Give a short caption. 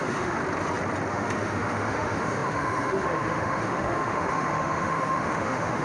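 Tractor engine running steadily, heard from the driver's seat while it pulls a hay rake across a field.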